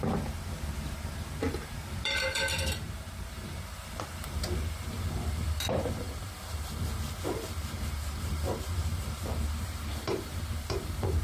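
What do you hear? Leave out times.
Sliced onions frying in oil in a skillet, sizzling, while a metal spoon stirs them with repeated clicks and scrapes against the pan.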